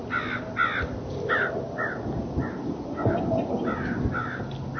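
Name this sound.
bird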